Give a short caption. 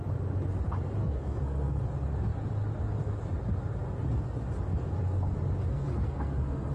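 Steady low rumble of a car rolling slowly, heard from inside the cabin, with occasional faint ticks.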